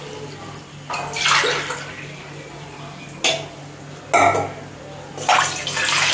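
Water poured from a cup into a stainless steel kadai, in two pours, with two sharp knocks between them, the second the loudest sound. A steady low hum runs underneath.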